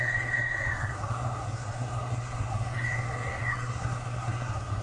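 Steady low drone of a ship's machinery heard from inside the wheelhouse, with two high whistling tones, the first about a second long and dipping slightly at the start, the second shorter about three seconds in.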